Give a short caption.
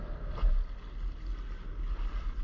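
Water splashing and sloshing around a stand-up paddleboard and its paddle, over a low wind rumble on the camera microphone.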